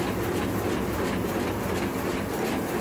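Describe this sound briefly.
Double-decker plastic bag bottom sealing and cutting machine running steadily in automatic mode, at about 171 strokes a minute: an even, rapid mechanical clatter of its sealing and cutting strokes over a constant machine hum.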